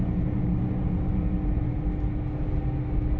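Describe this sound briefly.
Scania compressed-natural-gas bus engine and drivetrain, heard from inside the saloon of a moving Enviro 300 single-decker: a deep low rumble with a steady hum.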